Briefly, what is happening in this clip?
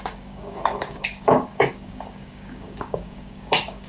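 Packaging of an instant drink-powder sachet crinkling and crackling in short, irregular bursts as it is squeezed and shaken over a mug to empty the last of the powder.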